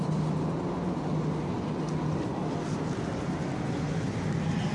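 Inside a Montreal AZUR metro car running on rubber tyres through the tunnel: a loud, steady rush of running noise with a low hum underneath.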